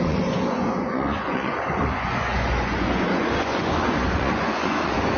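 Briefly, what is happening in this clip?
Steady noise of heavy traffic on a multi-lane highway: container trucks and cars passing.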